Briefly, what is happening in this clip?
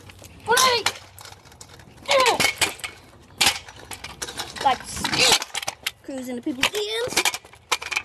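Voices calling out in short, unclear bursts on and off.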